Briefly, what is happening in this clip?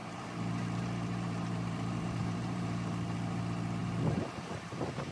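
Tractor backhoe's diesel engine idling steadily.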